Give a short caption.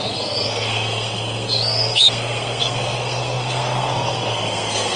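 Birds chirping.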